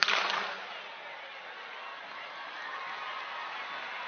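A single sharp crack of the starter's gun about a quarter second in, starting the race, followed by steady crowd noise from the stadium stands.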